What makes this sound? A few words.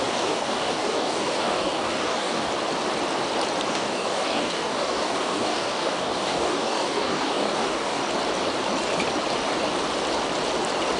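stream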